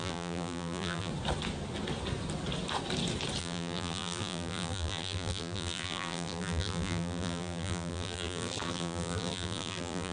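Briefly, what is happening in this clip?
Silicone spatula stirring a thick batter of grated zucchini, carrot, egg and flour in a glass bowl: faint, irregular wet squelching and scraping.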